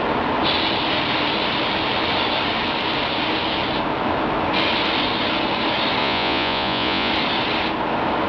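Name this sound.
spray gun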